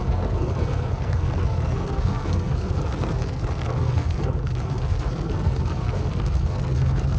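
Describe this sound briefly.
Heavy downpour drumming steadily on the car's roof and windshield, heard from inside the cabin, over a low steady rumble of the car rolling along the flooded road.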